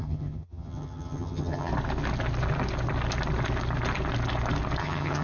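A pot of doenjang-jjigae (Korean soybean-paste stew with tofu) boiling hard, with dense, rapid bubbling and popping over a steady low hum. It starts about half a second in and grows fuller over the next second.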